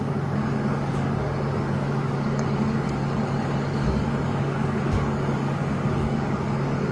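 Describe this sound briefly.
An electric blower running steadily: an even low hum under a constant rush of air, with a couple of faint knocks.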